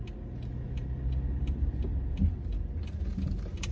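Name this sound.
car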